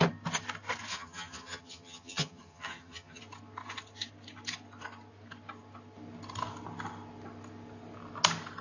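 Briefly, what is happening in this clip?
Scattered plastic clicks and taps as a steam iron's plastic housing parts are handled and fitted back together, with a screwdriver in use. The clicks come in clusters, over a steady low hum.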